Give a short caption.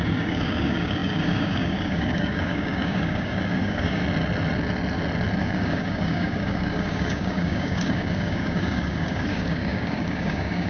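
A steady, unbroken roar from a hose-fed metal pipe blowing into the burning wood of a fire pit.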